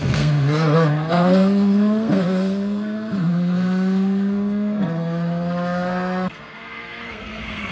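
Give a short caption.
Rally car engines at full throttle, accelerating hard through the gears: the pitch climbs and drops back at each upshift.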